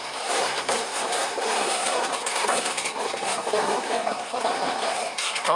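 Crepe batter being spread across a hot round crepe griddle with a wooden spreader: a steady hiss with scattered clicks and clinks.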